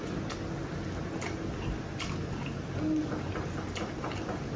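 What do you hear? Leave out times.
Close-miked eating sounds: a person chewing grilled chicken eaten by hand, with many short, sharp mouth clicks and smacks scattered irregularly, over a steady low hum.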